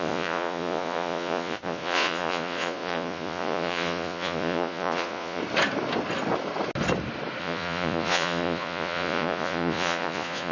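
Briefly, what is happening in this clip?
Diesel engines of a Caterpillar tracked excavator and dump truck running steadily as the excavator loads soil.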